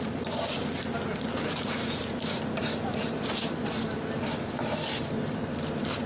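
Gravelly box-core sediment being scooped and pushed into a plastic sample bag: irregular short scrapes of grit and crinkles of plastic, several to a second. Under them runs a steady low hum from the ship's machinery.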